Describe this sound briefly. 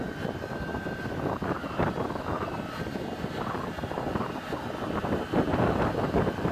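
New Holland T7060 tractor's diesel engine running under the uneven rumble of the tractor creeping over tilled ground.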